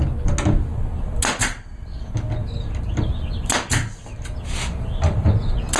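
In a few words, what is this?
nail gun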